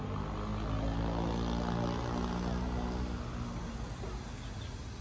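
A propeller aircraft flying over, its engine sound swelling and then fading as it passes.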